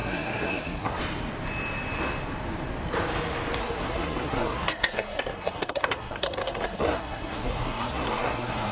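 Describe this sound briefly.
A steady rushing noise.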